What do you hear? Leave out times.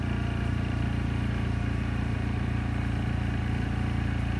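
Yamaha Grizzly ATV engine running.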